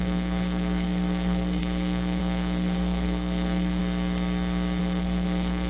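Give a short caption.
Steady electrical mains hum with a buzzy edge and a hiss of static, unchanging throughout.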